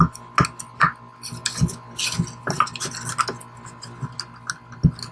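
Scattered light clicks, taps and scrapes of a nylon zip tie being threaded through the holes of a wooden robot chassis to hold a servo in, with the parts knocking in the hands.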